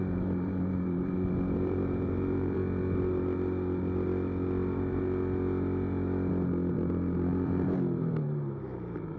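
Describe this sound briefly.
Royal Enfield motorcycle engine running under load on a rough, rocky riverbed track. The pitch holds steady.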